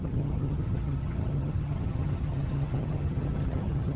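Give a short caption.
Steady low rumble and rush of wind buffeting the microphone while the car drives along a snow-covered road.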